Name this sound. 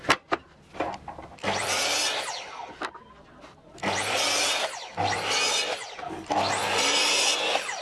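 miter saw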